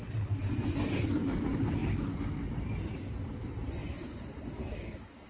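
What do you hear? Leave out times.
BNSF double-stack intermodal container train rolling past: a steady rumble of steel wheels on the rails and cars in motion.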